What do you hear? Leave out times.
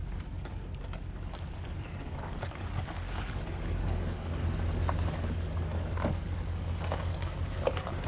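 A 3/4-ton Chevy pickup rolling slowly over a rocky trail: the engine's low hum runs steadily, with scattered sharp knocks and crunches from the tyres on stones.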